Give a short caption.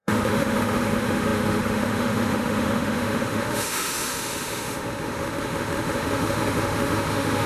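Mack MP7 inline-six diesel idling steadily, heard close up in the open engine bay.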